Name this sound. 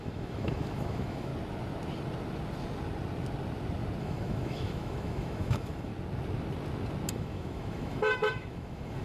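traffic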